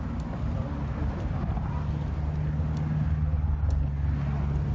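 Steady low rumble of wind and road noise from a moving bicycle among a group of cyclists, with a low hum that grows stronger about two seconds in and a few faint clicks.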